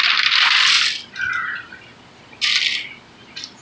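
Shaker bottle of dry barbecue rub shaken over a pork butt, the seasoning granules rattling inside it in a burst of about a second, then again briefly near three seconds.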